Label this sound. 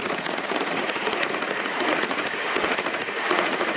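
model train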